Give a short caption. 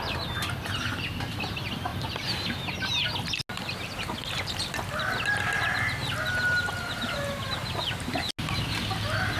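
Chickens clucking.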